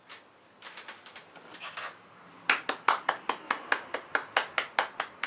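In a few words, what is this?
clicking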